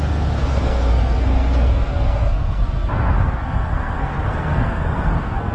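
Road traffic: a large motor vehicle's low engine rumble close by, fading out about two seconds in, over steady road and wind noise.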